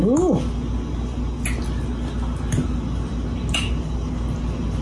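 A short hummed "mm", then a metal fork clicking three times against a glass bowl, about a second apart, as food is scooped.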